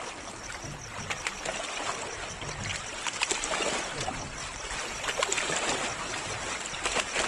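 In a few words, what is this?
lake waves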